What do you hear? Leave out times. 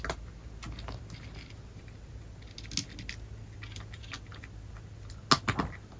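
A cat eating dry kibble from a bowl.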